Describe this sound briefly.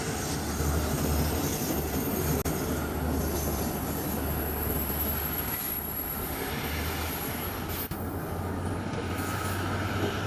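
Passenger coaches of a Garib Rath express rolling past at speed on a curve: a steady rumble and clatter of wheels on rail, with high-pitched wheel squeal.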